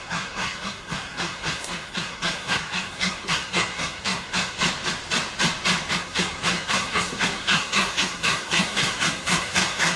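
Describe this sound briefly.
Victorian Railways J class 2-8-0 steam locomotive J549, an oil burner, working a passenger train.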